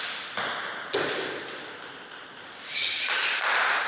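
Table tennis ball hits: a few sharp clicks with a bright, ringing ping. The loudest ringing is at the very start, two lighter clicks follow within the first second and a half, and a further cluster of hits comes near the end.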